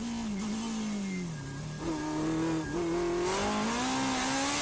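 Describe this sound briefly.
Sports prototype race car engine heard from inside the open cockpit, revving hard through the gears. Its pitch repeatedly climbs, drops sharply at gear changes and dips for corners.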